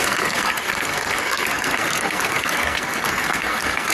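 A large crowd of spectators applauding, many hands clapping steadily.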